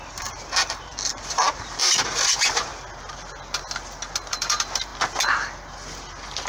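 Irregular crinkling, rustling and clicking of plastic bags and plant-basket sleeves being handled, in two bursts: about half a second in, and again about three and a half seconds in.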